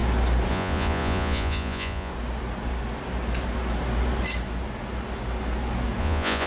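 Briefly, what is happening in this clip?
Steel differential parts clinking and knocking as the ring-gear carrier and bearings are worked into a Ford 9-inch housing by hand.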